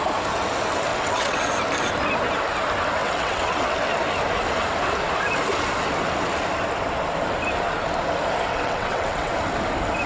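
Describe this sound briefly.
Distant jet engine noise from a Boeing 737-800 rolling out on the runway after landing: a steady rush with a faint steady hum.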